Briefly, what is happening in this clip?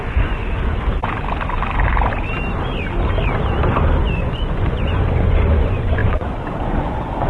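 A fishing reel's soft whirr as the line is wound in on a retrieve, with a couple of light clicks and a few short high chirps.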